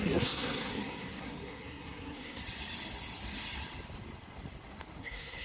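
Trenitalia Frecciargento ETR 485 electric tilting train pulling out, its wheels and running gear rumbling on the rails and fading as it draws away. Short spells of high hiss come through the rumble.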